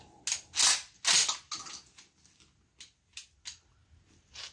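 12-gauge Mossberg 500 pump shotgun firing a Foster slug about half a second in, with a second loud report half a second later. A few faint clicks and clacks of handling follow.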